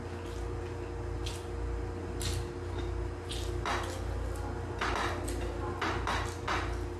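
Tableware clinking at a meal: a string of sharp clinks of cutlery and dishes, mostly in the second half, over a steady low hum.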